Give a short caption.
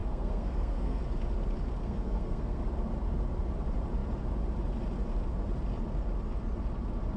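Steady road and engine noise of a moving car heard inside the cabin: a deep, even rumble with tyre noise on the pavement.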